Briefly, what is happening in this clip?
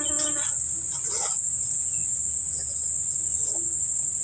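Steady high-pitched drone of insects.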